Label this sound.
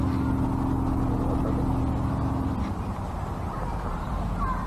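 engine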